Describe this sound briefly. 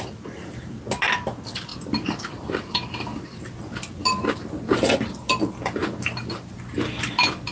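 Eating ramyeon with metal chopsticks from ceramic bowls: light, scattered clicks of chopsticks against the bowls.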